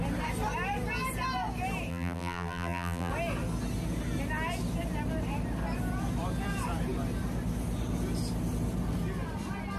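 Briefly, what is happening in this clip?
Boat's engine running at a steady drone under way.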